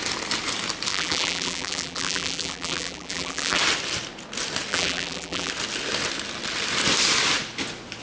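Thin clear plastic wrapping crinkling and crackling as hands pull it back from a fabric bag, in irregular fits with a few sharper crackles. It dies down near the end.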